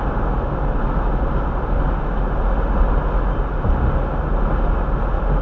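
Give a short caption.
Steady road and tyre noise with engine hum of a car cruising at about 32 mph, heard from inside the car through a dashcam microphone.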